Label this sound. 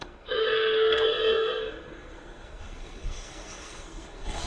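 klaxon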